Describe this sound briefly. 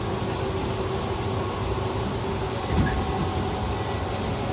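Steady running noise heard inside the passenger car of an Aizu Railway 6050 series 200-number electric train: an even rolling rumble with a steady hum.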